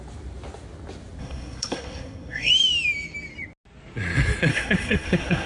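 A single whistle, about a second long, rising then falling in pitch. After a brief break, a louder run of quick sounds follows at about five a second.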